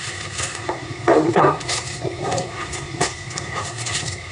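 Butter paper rustling and crinkling as it is pressed into a metal loaf tin, with a series of light knocks of fingers and paper against the tin; the loudest two knocks come about one and a half seconds in.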